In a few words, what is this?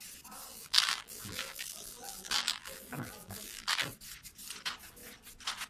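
spray paint can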